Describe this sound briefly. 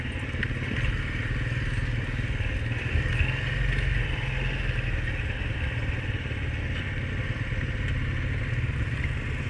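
Honda ATV engine running steadily as the quad rides along the trail.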